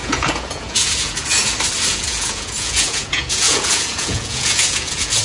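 A sheet of aluminium foil crinkling and rustling unevenly as it is folded by hand around a fish, starting about a second in.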